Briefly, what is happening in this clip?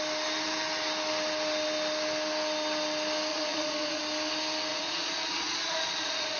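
Parkside POF 1200 C2 electric plunge router running at speed with a steady high whine while routing out the hollow of a small wooden box.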